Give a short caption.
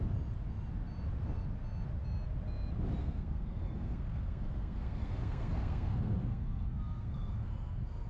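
Paragliding variometer beeping in short repeated tones that step up and down in pitch, the sound of the instrument signalling climbing air, over a steady rush of wind on the microphone that swells in a few gusts.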